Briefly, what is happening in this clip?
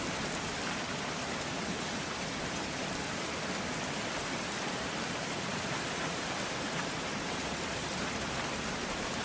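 Steady rainfall, an even hiss of falling drops that holds at the same level throughout, with no thunder.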